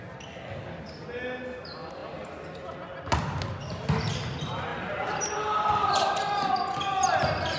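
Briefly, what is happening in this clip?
A volleyball rally in a large gym. Sharp slaps of hands hitting the ball ring out in the hall.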